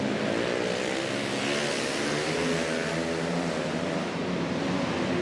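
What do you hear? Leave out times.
Several 450cc four-stroke single-cylinder flat-track motorcycles racing together, their engines overlapping and repeatedly rising and falling in pitch as riders roll off for the turns and get back on the throttle.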